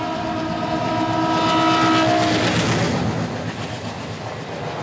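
Passenger train passing at speed, its locomotive horn held in one long blast that ends about three seconds in, followed by the steady rush and rattle of the coaches going by.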